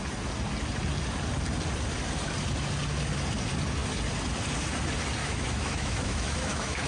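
Running water making a steady, even rushing noise.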